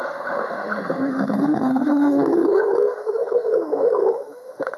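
Muffled underwater sound heard through a submerged camera: bubbling and churning water as swimmers move past, with a low wavering tone that rises in pitch midway.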